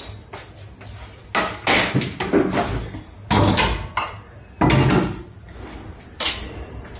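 Household handling noises: a run of separate knocks, bumps and clatters, the loudest about two seconds in and again about five seconds in.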